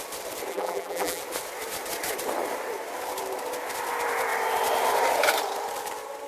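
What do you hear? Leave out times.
Clear plastic sheeting crinkling and rustling in sharp crackles as it is pulled and tucked over garden plants.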